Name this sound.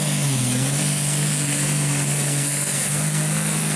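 tractor engine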